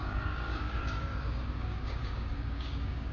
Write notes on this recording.
Site construction sound, traffic sound, Binaural recordings, Sony PCM D100+ Soundman OKM II